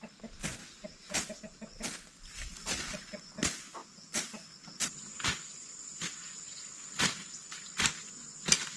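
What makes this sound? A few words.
weeding tool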